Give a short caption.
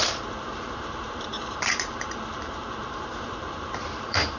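A few light metallic clicks as the ejector rod housing is worked loose from the barrel of a Tokyo Marui SAA .45 model revolver, including a quick double click.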